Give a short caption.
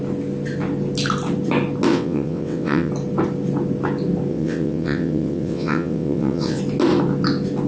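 Close-up wet mouth sounds of eating soft cream cake: irregular sticky smacks and clicks of lips and tongue while chewing.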